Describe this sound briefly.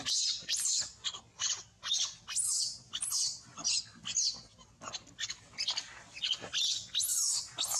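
Infant macaque screaming: a long run of rapid, high-pitched shrieks.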